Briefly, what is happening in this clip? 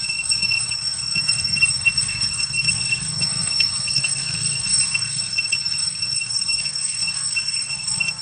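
Cicadas droning in one steady, unbroken high-pitched whine, with a faint low rumble underneath.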